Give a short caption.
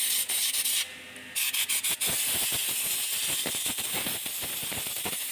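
Compressed-air blow gun hissing as it blows through the radiator core's fins to dry the repair before silicone sealing.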